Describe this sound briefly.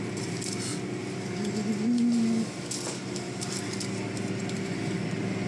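Automatic car wash running: a steady machine hum with water spray and cloth brushes swishing over a car.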